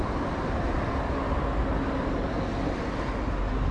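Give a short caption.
Steady road traffic from a busy city street, cars passing continuously.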